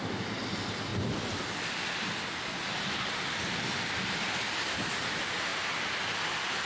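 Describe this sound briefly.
Steady rain falling in a thunderstorm, with thunder.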